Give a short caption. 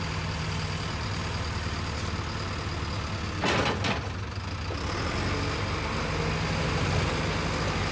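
Caterpillar 446B backhoe loader's diesel engine running, its pitch shifting as the machine is worked.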